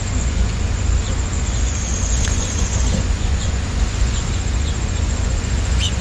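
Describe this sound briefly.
Outdoor ambience at a bird feeder: a steady low rumble under a thin, steady high whine.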